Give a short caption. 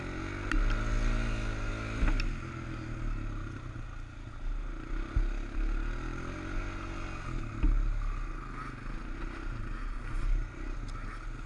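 ATV engine running and revving up and down over and over as the throttle opens and closes, with a few sharp knocks and clatter from the machine bouncing over rough ground.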